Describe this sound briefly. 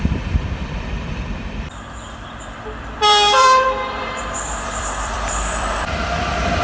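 Train horn sounding a short blast.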